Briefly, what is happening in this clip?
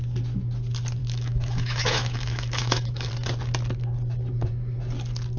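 Foil hockey-card pack being torn open and crinkled by hand, in irregular rustling bursts, over a steady low hum.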